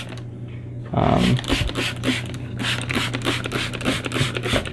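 Hand trigger spray bottle pumped rapidly, a quick run of short spritzes at roughly four a second starting about a second in, misting water onto larval substrate to moisten it.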